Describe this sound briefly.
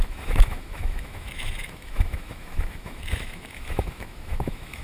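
Footsteps through leafy forest undergrowth, with plants brushing and rustling and low thumps of wind or handling on the microphone.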